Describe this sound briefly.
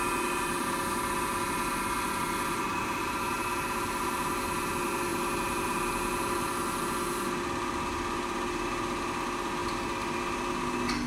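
Stankoimport 3E711B surface grinding machine running with a steady whine of several tones.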